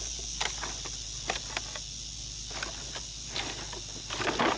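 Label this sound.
insects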